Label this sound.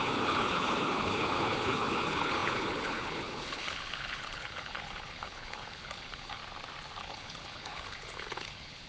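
water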